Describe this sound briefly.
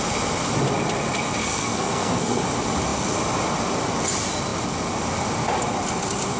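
Loud, steady din of factory machinery: a dense mechanical rumble and clatter, with brief high hisses now and then.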